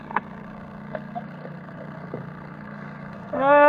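A few short bursts of voice at the start, then a steady low hum, then a man laughing loudly near the end.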